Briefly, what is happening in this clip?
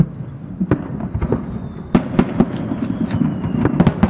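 Fireworks display: aerial shells launching and bursting in quick succession. Many sharp bangs sound over a continuous rumble of overlapping reports and their echoes, with a faint falling whistle now and then.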